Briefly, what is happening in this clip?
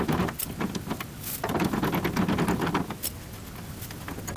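Scattered clicks and clinks of metal hand tools.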